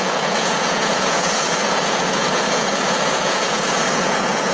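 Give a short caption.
Handheld gas torch burning continuously with a steady hissing roar of flame.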